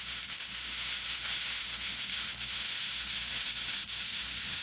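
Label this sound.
welder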